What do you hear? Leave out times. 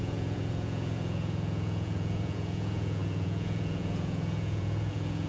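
Off-road vehicle's engine running at a steady low speed.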